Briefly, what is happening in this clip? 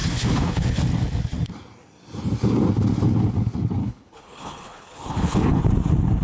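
Match heads packed in a plastic Coca-Cola bottle flaring up, a rushing whoosh of flame jetting from the neck.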